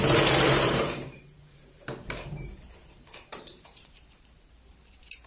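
Domestic sewing machine stitching a lapped seam, running steadily and then stopping a little under a second in. A few small clicks and rustles follow as the cloth is drawn out from under the presser foot and the thread is cut.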